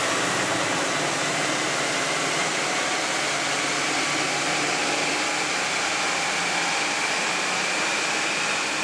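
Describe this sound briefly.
Smart ForTwo (451) running on a rolling-road dynamometer, with a large floor fan blowing on it: a steady engine and roller noise with a whine that rises slowly and evenly in pitch as road speed builds through a dyno run.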